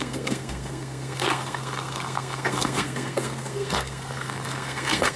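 Hands tearing open a brown, papery sheet: scattered short crackles and clicks, with a quick cluster near the end, over a steady low hum.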